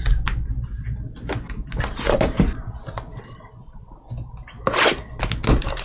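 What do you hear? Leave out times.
A shrink-wrapped cardboard trading-card box being handled and slid across the table.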